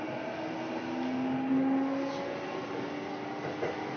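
Running sound heard inside the motor car of a JR East E233-series electric train (MoHa E233-7406). Steady rolling noise carries the traction motors' whine at several pitches that slowly rise. A few sharp clicks come near the end.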